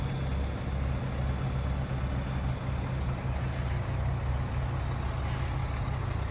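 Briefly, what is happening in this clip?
A large vehicle's engine runs with a steady low rumble.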